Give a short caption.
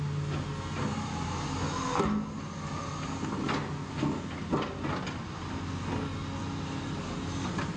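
Caterpillar 336E hydraulic excavator running steadily under load while working a sorting grab.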